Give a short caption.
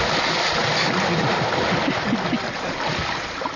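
Water splashing and sloshing as African elephants wade and play in a shallow river, a churning noise that swells and fades.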